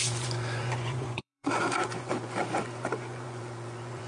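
A few light clicks and taps of hands handling things over a steady low electrical hum, with the sound cutting out completely for a moment about one and a half seconds in.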